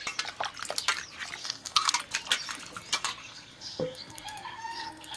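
Stainless-steel bowls and plates clinking and knocking against each other in a run of sharp clicks while vegetables are washed, with birds chirping briefly near the end.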